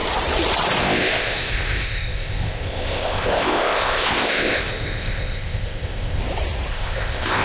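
Small sea waves washing onto the beach at the water's edge, three washes about three seconds apart, the first the loudest.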